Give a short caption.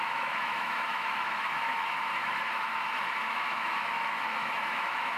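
Nagema bowl cutter running at speed, its rotating bowl carrying sausage meat through the spinning knives to chop it into a fine batter. It makes a steady, loud, even whir with no change in pitch.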